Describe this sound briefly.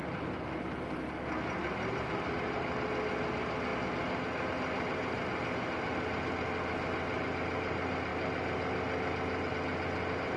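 Marine diesel engines of a harbour tug and a container ship running as a steady low drone.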